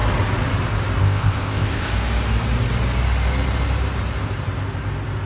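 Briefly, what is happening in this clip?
Steady low machine hum.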